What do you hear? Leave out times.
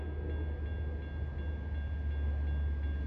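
Diesel locomotive's multi-chime air horn sounding three blasts.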